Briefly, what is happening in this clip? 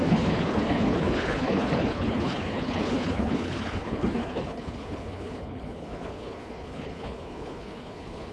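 Nankai electric commuter train pulling out of the station and running past close by: a loud, steady motor hum with wheel clatter over the rails.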